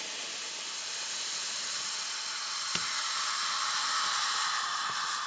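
Hexamine dinitrate and copper sulfate mixture burning energetically in a small foil cup, giving a faint, steady hiss. A single small click comes about two and a half seconds in.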